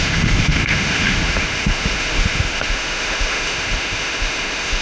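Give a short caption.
Shallow creek riffle flowing steadily over stones.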